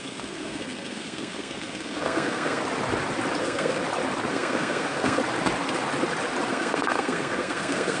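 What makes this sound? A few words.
digging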